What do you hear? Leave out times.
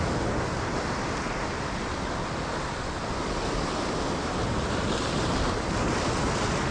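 Ocean surf surging and breaking over a rock ledge, a continuous rush that swells louder several times as sets of waves wash in, with wind buffeting the microphone.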